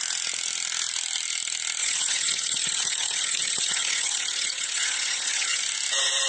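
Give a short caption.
Hope Pro 2 Evo rear hub freewheeling as the wheel spins, its pawls clicking so fast that they merge into a loud, steady ratcheting buzz.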